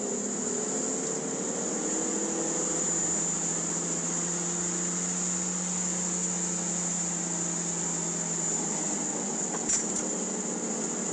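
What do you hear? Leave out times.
Toyota MR2 Spyder's 1.8-litre four-cylinder engine heard from inside the cabin at track speed.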